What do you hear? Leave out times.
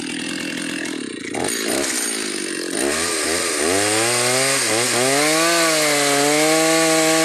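Stihl 029 Super two-stroke chainsaw running at low speed.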